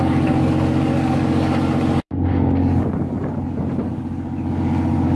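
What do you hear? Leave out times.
Steady drone of a crab fishing boat's engine and deck hydraulics, over a hiss of wind and sea.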